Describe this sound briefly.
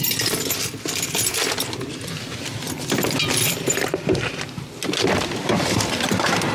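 Keys jangling and clinking in irregular bursts, mixed with handling knocks.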